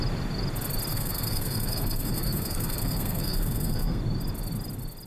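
Crickets chirping in a steady, even rhythm, about two to three chirps a second, over a low background rumble. Everything fades out near the end.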